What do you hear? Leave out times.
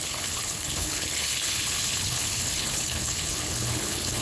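Hot oil sizzling in a pan as masala-coated prawns fry.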